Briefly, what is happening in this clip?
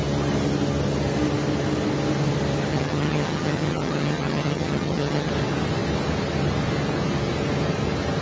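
Heavy engine running steadily under a constant rushing noise, while crushed iron ore is unloaded from a barge.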